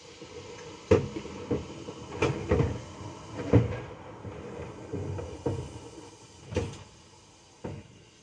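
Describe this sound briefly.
Kitchen clatter: a string of irregular hard knocks and bumps as kitchenware is handled, set down and shut away.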